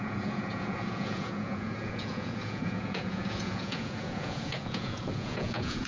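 A steady mechanical hum with a faint low drone, broken by scattered short clicks and knocks.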